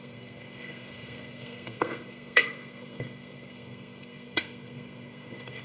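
Metal spoon clinking three times against an aluminium cooking pot as fried potatoes in masala are lifted out, the middle clink the loudest. Behind it the oil and masala sizzle faintly and steadily.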